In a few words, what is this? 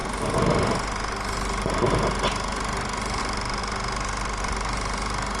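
sound effect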